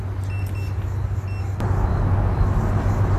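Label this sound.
ambient noise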